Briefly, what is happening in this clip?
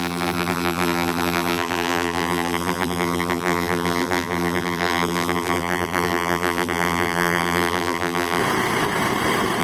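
Small petrol engine of portable rail-welding equipment running steadily on the track.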